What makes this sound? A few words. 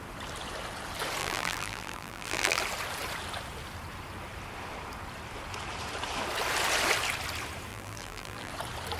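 waves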